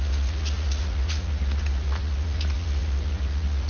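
A few faint, irregular computer keyboard clicks over a steady low electrical hum.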